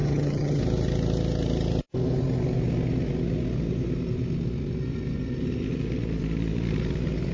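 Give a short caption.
Allis-Chalmers 712H garden tractor's engine running steadily on a test drive after an oil change.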